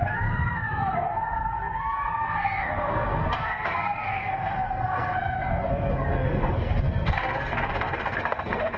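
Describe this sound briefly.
Big Thunder Mountain Railroad mine-train roller coaster running along its track with a continuous rumble and clatter.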